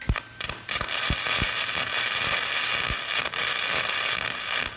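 Wire-feed welder arc crackling while building up weld onto a broken exhaust manifold stud: a couple of short starts about half a second in, then a steady, loud crackle and hiss for about four seconds that cuts off at the end.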